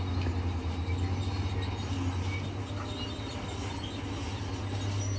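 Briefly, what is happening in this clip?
Heavy diesel earthmoving machinery working under load, the engine rising and falling in pitch several times, with faint metallic squeals over the running.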